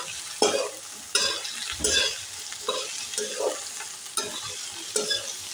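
Sliced onions, garlic and green chillies sizzling in hot oil in a metal kadhai while a metal spatula stirs them, scraping the pan in regular strokes about every three quarters of a second.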